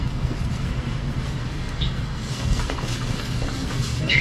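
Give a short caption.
Steady low hum of market background noise.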